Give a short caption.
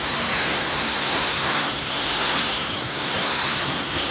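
High-pressure car-wash wand spraying onto a car's body: a steady hiss of spray hitting the paint, with a faint steady hum underneath.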